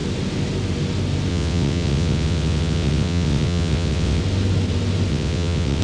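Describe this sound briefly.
Steady low hum with an even hiss under it, the background noise of an old video recording, with no other sound.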